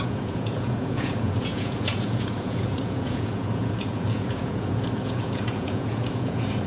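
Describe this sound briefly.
A person chewing and biting food close to the microphone, with scattered small crisp clicks of mouth sounds. A steady low hum from a running air conditioner lies underneath.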